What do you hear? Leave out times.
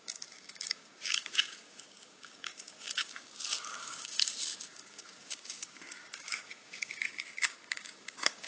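A small clear plastic case being handled and its lid pressed back on: scattered sharp plastic clicks and crinkles.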